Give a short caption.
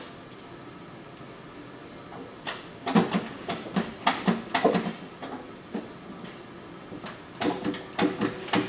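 Irregular clinks and knocks of metal lift hardware being handled and tightened, some with a brief ring.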